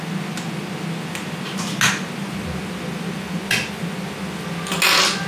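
Soft plastic tube of clear glue being handled and opened: about six sharp plastic clicks and crackles, the loudest a single click a little past one and a half seconds in and a longer crackle of the squeezed tube about four and a half seconds in. A low steady hum runs underneath.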